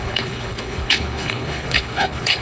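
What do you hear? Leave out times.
A pork rind crunching and cracking as a capuchin monkey breaks it up and chews it.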